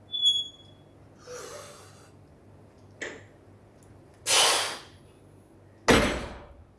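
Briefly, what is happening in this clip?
A weightlifter's sharp, forceful breaths as he braces over a loaded trap bar and pulls a deadlift. There are five breaths, the last two the loudest.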